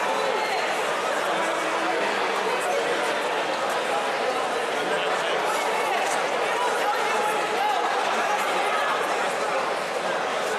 Dumbo, Brooklyn, NY, USA - Come Out and Play-Night Games 2014
recorded in Dumbo, literally Down Under the Manhattan Bridge Overpass, at Come Out and Play's 2014 Night Games. This was the assembly place for most of the games. Also, cars and occasional subway train pass overhead.